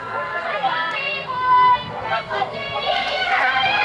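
People's voices calling and shouting across a soccer field during play, with no clear words; several voices overlap near the end.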